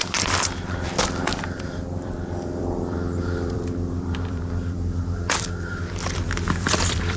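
Footsteps crunching on loose railroad ballast rock: a run of sharp steps, a pause of a few seconds, then steps again near the end, over a steady low hum.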